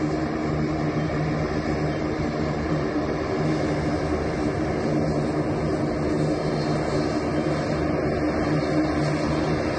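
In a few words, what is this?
turboprop airplane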